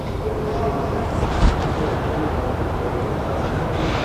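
A rope being tied off around a steel table leg: soft handling sounds and a light knock about one and a half seconds in, over a steady low background rumble.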